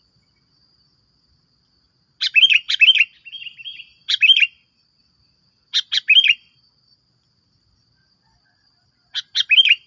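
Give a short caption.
Songbird singing in short bursts of rapid, loud chirping.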